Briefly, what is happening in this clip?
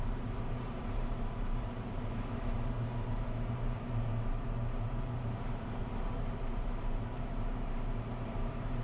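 John Deere 6140M tractor's diesel engine running steadily under load while pulling a field cultivator, heard from inside the cab as an even, low drone.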